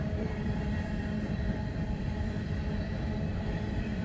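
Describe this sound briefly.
Freight train hopper cars rolling past close by: a steady, loud rumble of steel wheels on rail.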